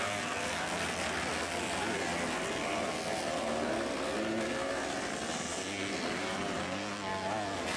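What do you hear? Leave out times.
Several vintage motocross motorcycles racing on the track, their engines revving up and down and overlapping.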